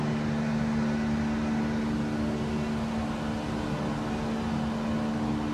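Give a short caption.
Sugar mill machinery running: a loud, steady industrial hum with several steady low tones. It comes from the drive-powered cane mills and the chain-and-slat bagasse carrier in operation.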